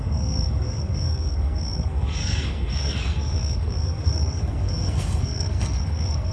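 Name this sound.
insect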